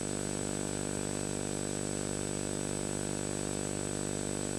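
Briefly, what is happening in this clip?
Steady electrical hum with many overtones and a thin high whine, over tape hiss, from an old VHS tape's soundtrack.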